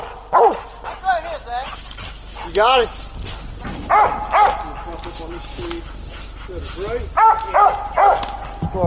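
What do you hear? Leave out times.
Squirrel dog giving its treed bark up a tree at a squirrel.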